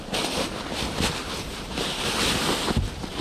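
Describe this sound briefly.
Nylon shell of a Eurohike Adventurer 300XL sleeping bag rustling and swishing in surges as it is handled and unrolled from its strapped compression.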